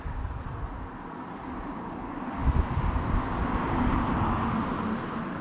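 A car driving past on the road, its tyre and engine noise swelling to a peak a little past halfway and then fading away. Gusts of wind rumble on the microphone.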